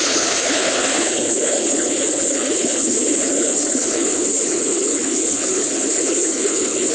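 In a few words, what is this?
waterfall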